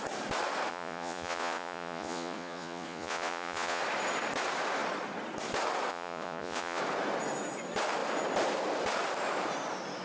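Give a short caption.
Diwali fireworks and firecrackers going off: a dense run of sharp bangs at irregular intervals over a steady crackle.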